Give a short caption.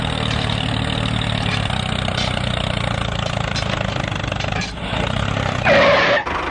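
Tractor engine running steadily.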